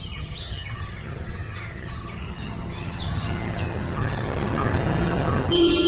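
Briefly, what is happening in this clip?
Birds chirping and calling repeatedly in short notes.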